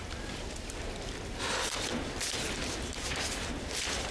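A stack of paper envelopes rustling as it is flipped through by hand: a few short, soft rustles, the clearest about two seconds in and near the end.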